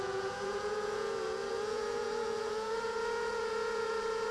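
BadBird BB4 250-size racing quadcopter's brushless motors and propellers whining in flight: a steady whine of several tones together that rises slightly in pitch about two seconds in.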